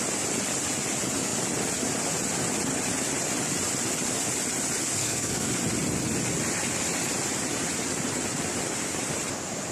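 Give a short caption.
Heavy rain and rushing floodwater, a loud steady noise.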